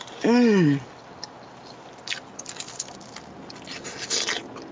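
A short drawn-out vocal exclamation about half a second in, then close-up biting and chewing of a crispy Little Caesars Crazy Puff, with scattered crunchy clicks and crackles.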